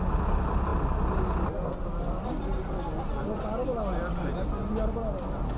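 Steady outdoor noise with a low rumble, like traffic or wind. From about two seconds in, indistinct voices rise and fall in the background. The texture changes abruptly about two seconds in.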